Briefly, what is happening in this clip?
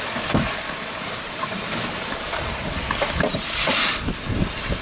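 Wind and water noise aboard a small sailboat under way at sea, broken by several sharp knocks.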